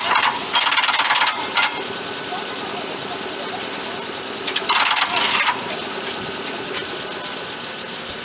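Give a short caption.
Underfloor control equipment of an Ichibata 3000-series electric train operating.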